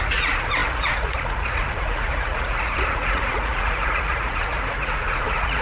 Utena, Lithuania, evening in the park - evening in the park